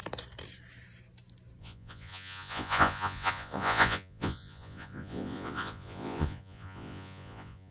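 Pages of a spiral-bound sketchbook being turned and handled: paper rustling and crinkling, heaviest about two and a half to four and a half seconds in, with a sharp tick near the end.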